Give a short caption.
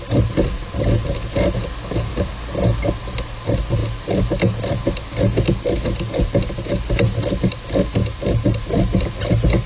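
Hand tool working a fastener under a car's hood.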